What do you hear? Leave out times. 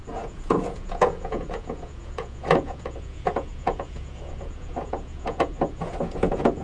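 Plastic cabinet of a CRT television being handled and opened: irregular knocks, clicks and scraping of plastic as the set is turned and its back cover worked loose.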